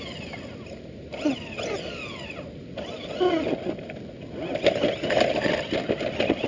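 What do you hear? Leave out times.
Tamiya Midnight Pumpkin RC monster truck's electric motor and gears whining, rising and falling in pitch with the throttle.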